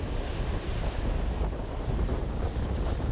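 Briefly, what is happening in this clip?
Strong wind buffeting the microphone, a steady low rumble, over surf breaking and washing against the rocks.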